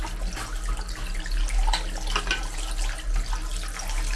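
Tap water running into a sink and splashing, pouring over a block of ice to thaw it.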